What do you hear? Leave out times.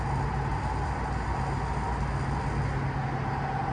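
Light-rail train running along the track, heard from inside the car: a steady rumble of wheels on rail, with a faint motor whine that drifts in pitch.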